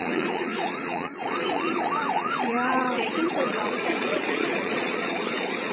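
Emergency vehicle sirens on a fast yelp, quick rising-and-falling sweeps several times a second. About two and a half seconds in, a second siren overlaps the first. Steady background noise runs underneath.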